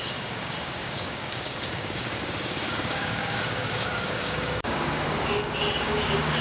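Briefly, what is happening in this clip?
Road traffic noise.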